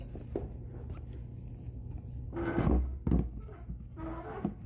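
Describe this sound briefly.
Handling noise: irregular knocks, scrapes and rustles as things are touched and moved at close range, over a steady low hum.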